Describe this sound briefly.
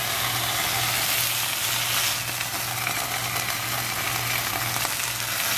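Chicken breasts sizzling steadily as they pan-fry in oil in a nonstick skillet.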